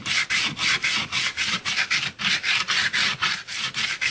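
Sandpaper on a hard sanding block rubbed back and forth over cured Bondo body filler on a small curved metal part, about four quick scraping strokes a second: block-sanding the filler down to take off the high spots before primer.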